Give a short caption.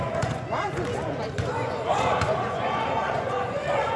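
A basketball bouncing on a gym's hardwood floor during a game, with a few sharp bounces standing out. Indistinct voices of players and spectators run through it.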